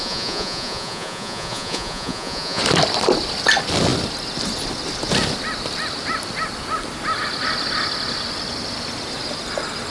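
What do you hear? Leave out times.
Falcon bathing in a shallow bath pan.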